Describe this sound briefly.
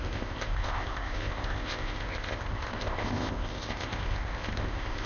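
Electric mountain bike being ridden over a trail: continuous rumble of tyres and riding noise, with frequent rattles and knocks from the bike.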